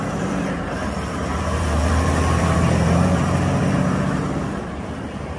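Heavy-haul Volvo truck's diesel engine running with a low hum as the truck pulls a long multi-axle lowboy trailer past, with tyre and road noise. The sound swells to its loudest about halfway through, then eases off.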